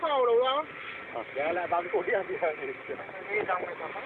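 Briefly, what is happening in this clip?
People's voices talking and calling out, with no other sound standing out.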